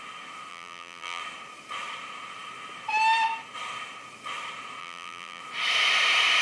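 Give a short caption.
DCC sound decoder in a model GWR 'City' class steam locomotive playing steam effects.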